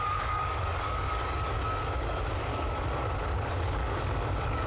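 Jet airliner engines at high power: a loud steady whine, levelling off after a rise in pitch, over a dense rush and deep rumble.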